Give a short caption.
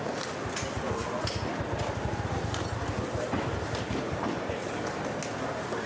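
Indistinct chatter of several people.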